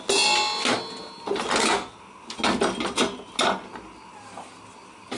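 Irregular sharp clicks and knocks of steel pieces being handled and set down on a sheet-metal plate, the first with a brief metallic ring.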